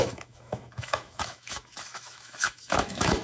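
A deck of tarot cards being handled and shuffled by hand: short bursts of card flicks and rustling, with the busiest stretches near the start and again about two and a half seconds in.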